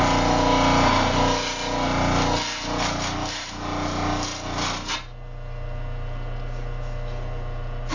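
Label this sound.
abrasive wheel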